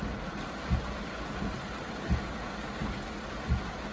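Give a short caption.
Heavy rain falling on a car's roof and windshield, heard from inside the cabin.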